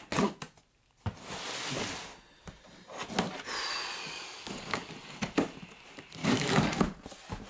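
Pocket knife slitting packing tape along the seam of a cardboard box: repeated scraping and ripping strokes, a long one about a second in, with knocks and rustles of the cardboard.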